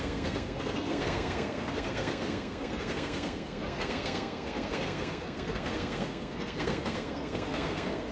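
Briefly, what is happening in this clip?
Diesel train rolling past: a steady heavy rumble of the cars with a regular clatter of wheels over the rail joints.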